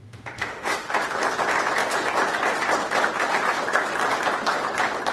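Audience applauding: scattered claps just after the start build within about a second into steady clapping, which thins out near the end.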